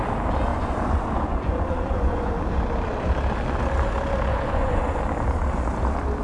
Lithuania, Zarasai, evening city's ambience
windy evening, street traffic, some concert at the christmas tree in the distance
15 December 2012, ~17:00